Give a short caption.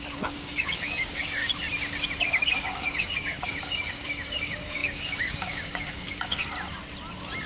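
Birds, chickens among them, calling and chirping repeatedly, with scattered short clicks and knocks.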